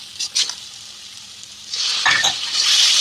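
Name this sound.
frying food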